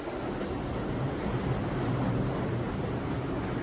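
R142 subway train cars rolling past along the platform as the train pulls into the station: a steady, loud rumble of wheels on rail.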